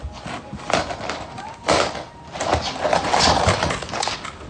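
Samoyed puppy playing with a toy on a laminate floor: a run of scattered clicks and knocks as the toy and paws strike the floor, with one sharp knock just before two seconds in and a busy stretch of clatter in the second half.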